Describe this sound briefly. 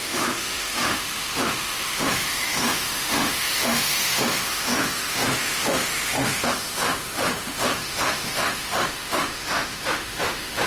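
NG/G16 Garratt steam locomotive No. 87 starting its train from a standstill, with a steady hiss of steam.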